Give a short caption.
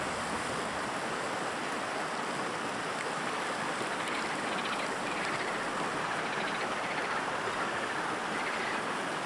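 Steady rushing of a forest stream, an even wash of flowing water that does not change.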